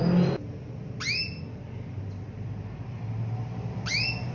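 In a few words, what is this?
canary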